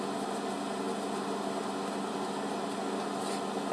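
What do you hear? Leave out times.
Knife cutting through a fish into steaks.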